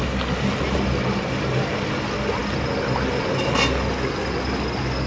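Motorboat engine running steadily at a distance, a low drone as the boat crosses the calm water. There is a brief high chirp about four seconds in.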